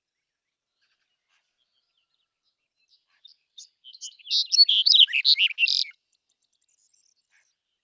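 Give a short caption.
Black-headed bunting singing: short phrases of rapid notes.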